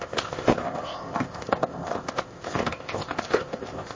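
Hands handling a cardboard box, with irregular knocks, taps and scraping against the cardboard and the packaging inside.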